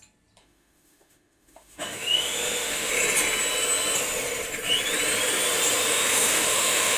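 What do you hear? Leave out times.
Electric hand mixer beating cake batter in a bowl: a steady motor whine with the beaters churning.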